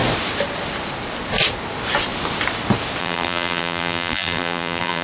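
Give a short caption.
Scattered sharp clicks and light knocks from handling.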